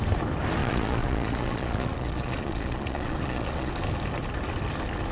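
Pot of chicken-broth roux with potatoes simmering on the stove: a faint, steady bubbling hiss.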